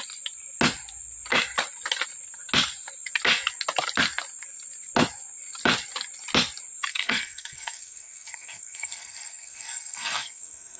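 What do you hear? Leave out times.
Short, heavy parang (machete) chopping into the trunk of a small tree.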